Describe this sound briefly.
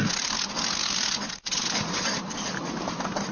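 Hands rubbing quickly back and forth over a strip of vegetable-tanned leather on a wooden table.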